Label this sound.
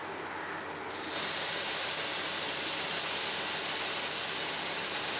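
sewing machine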